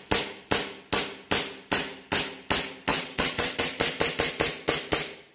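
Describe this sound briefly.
KJW M9A1 gas-blowback airsoft pistol firing about twenty shots in a row, each a sharp pop with the metal slide cycling.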